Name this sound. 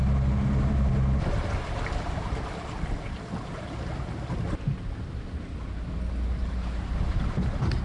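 outboard motor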